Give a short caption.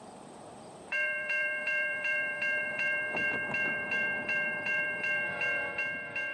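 Approaching freight train rumbling faintly and growing louder.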